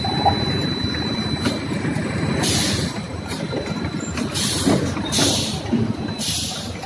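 Pneumatic multi-head bottle filling machine running with a steady mechanical noise, broken in the second half by several short, sharp hisses of compressed air venting from its air cylinders as the filling nozzles and bottle stops cycle.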